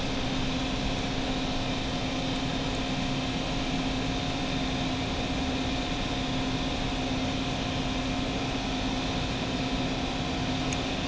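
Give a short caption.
Steady mechanical hum, like a fan or air handler, holding one low steady tone throughout.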